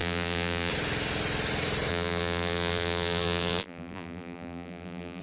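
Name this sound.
sandblaster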